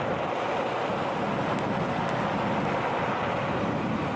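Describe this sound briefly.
Onewheel Pint in motion on pavement: steady rushing of wind over the action-camera microphone mixed with the board's tyre rolling on the road, with a couple of faint ticks.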